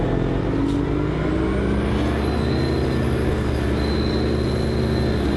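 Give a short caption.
Orion 05.501 CNG transit bus engine accelerating through its gears.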